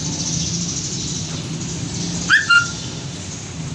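A bird chirping twice in quick succession, two short rising chirps a little past the middle, the second ending in a brief held note, over a steady low background hum.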